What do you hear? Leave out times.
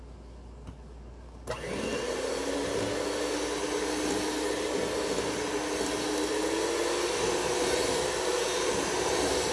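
Electric hand mixer beating cake batter in a glass bowl.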